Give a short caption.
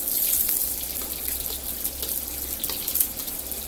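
A kitchen tap left running and kuey teow noodles deep-frying in hot oil together make a steady rushing hiss with small scattered crackles.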